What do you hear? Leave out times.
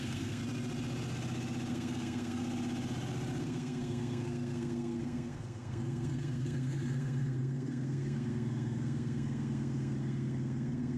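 A 1964 Buick Skylark's LS2 V8 crate engine idling steadily.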